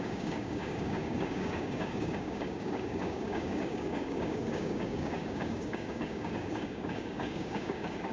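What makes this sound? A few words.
freight train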